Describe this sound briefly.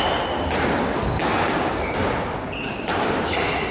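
Squash rally.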